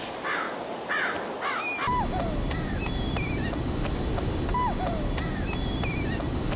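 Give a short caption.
Several birds calling and chirping, with short rising and falling whistled notes, over a high, pulsing insect hum.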